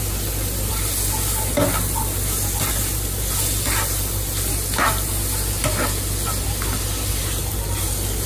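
Chopped tomatoes and spices sizzling in oil in a frying pan while a spatula stirs and scrapes through them, with a steady hiss and about half a dozen sharp taps of the spatula on the pan, the loudest about one and a half seconds in.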